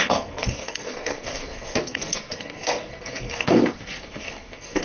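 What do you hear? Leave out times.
Irregular clicks, scrabbles and knocks of a Border Collie puppy playing on a tiled floor, its claws clicking on the tile and its battery-operated toy ball bumping about.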